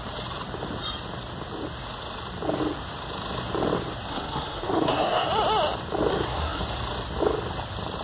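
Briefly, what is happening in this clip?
Domestic cat purring faintly and steadily.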